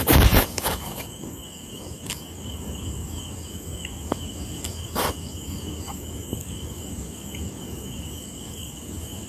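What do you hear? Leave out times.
Night insects, crickets, chirping in a steady pulsing chorus.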